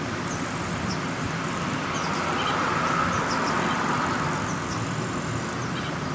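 Steady outdoor background noise with faint, scattered short high chirps; the UV curing light held to the hood makes no sound of its own.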